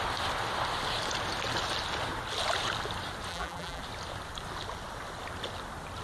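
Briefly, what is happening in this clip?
German shepherd digging in damp sand, its paws scraping and flinging sand in scratchy bursts.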